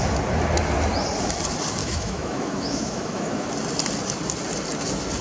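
Dry leaves crackling in short clicks as the macaques shift on the leaf litter, under faint outdoor ambience with a high rising call repeating about three times.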